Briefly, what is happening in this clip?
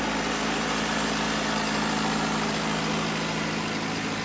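Mahindra Arjun 555 tractor's turbocharged diesel engine running steadily with a 13-tine cultivator hitched.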